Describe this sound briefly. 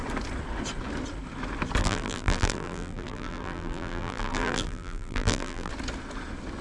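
Santa Cruz Megatower mountain bike riding a dirt trail.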